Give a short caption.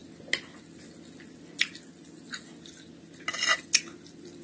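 Metal spoon clinking and scraping against a ceramic bowl while eating rice and stew: several separate short clinks.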